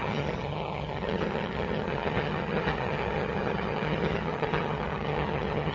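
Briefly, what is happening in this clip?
Chu-kuang express passenger coaches rolling past on the rails, the wheels clattering over rail joints with a few sharp clicks.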